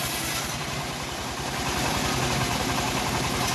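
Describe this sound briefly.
Homemade bandsaw mill running steadily while its blade rips a wooden plank lengthwise.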